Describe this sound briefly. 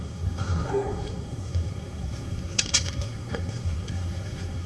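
Chickens clucking in short calls several times, over a steady low rumble.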